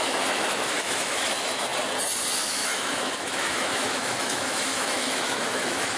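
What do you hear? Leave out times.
Double-stack container freight train passing close by at speed: a loud, steady noise of steel wheels running on the rails.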